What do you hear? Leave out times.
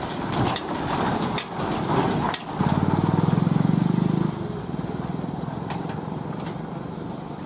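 Heavy diesel lorries running slowly past over a rough, muddy road, engines and tyres steady.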